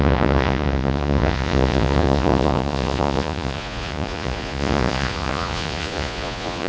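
Airbus A350-900's Rolls-Royce Trent XWB jet engines at take-off power as the airliner climbs out overhead, a steady loud rush slowly fading as it moves away. Gusty wind buffets the microphone.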